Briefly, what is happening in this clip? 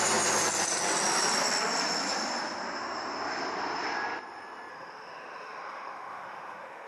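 Bombardier Dash 8 Q400 turboprop landing on one engine, the other propeller feathered.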